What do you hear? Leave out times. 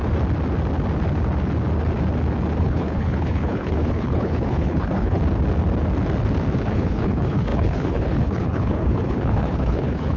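Steady wind rushing over the microphone while riding along a road, with a vehicle's engine and tyres running underneath.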